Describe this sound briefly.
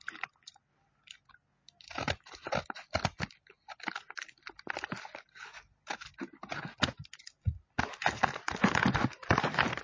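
Paper and clear plastic wrapping crinkling and tearing as a homemade paper blind bag is unwrapped by hand.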